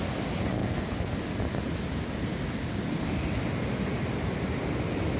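Floodwater rushing steadily over rocky cascades in a swollen, flooding creek: a continuous whitewater rush.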